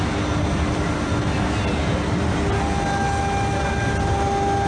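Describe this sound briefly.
Automatic tool-change CNC router running: a steady mechanical rumble and hum.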